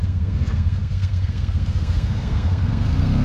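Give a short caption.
Side-by-side UTV engine working hard up a muddy, rutted hill climb, its revs rising and falling several times as the driver feeds and eases the throttle.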